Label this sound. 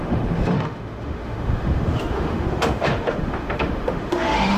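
power tool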